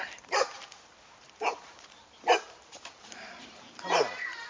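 A dog barking: four barks about a second apart, the last one longer and dropping in pitch.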